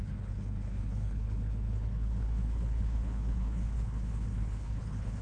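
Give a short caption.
Car running on the road: a steady low engine and road rumble.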